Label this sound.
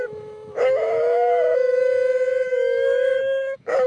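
dog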